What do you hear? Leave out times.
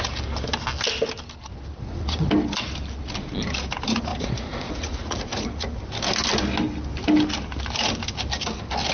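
Plastic vacuum fan housing of an HP Designjet 5500 printer being worked loose and lifted out by hand: scattered clicks, knocks and scraping of plastic against the printer's frame.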